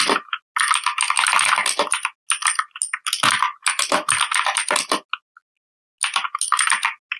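Computer keyboard typing in quick runs of keystrokes separated by short pauses, with a pause of about a second before a last run near the end.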